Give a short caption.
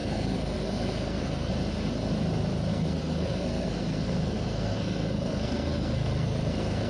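Rescue helicopter hovering low, its rotor and engine running steadily and loudly without letting up.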